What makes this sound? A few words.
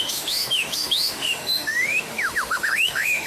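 songbird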